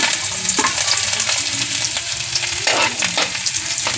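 Chopped garlic sizzling as it hits hot cooking oil in a wok, stirred with a metal spoon that clicks sharply against the pan a few times from about three seconds in.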